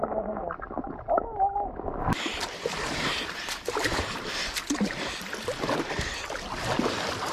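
Muffled, dull sound with the microphone under the river water for about the first two seconds; then the sound suddenly opens up as it comes out of the water, and a kayak paddle dips and splashes with water rushing and dripping around the hull.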